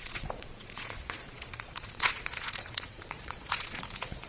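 A rattling plush toy being bitten, clutched and kicked by a kitten: irregular crinkly rattling rustles, with short louder bursts about two seconds in and again near the end.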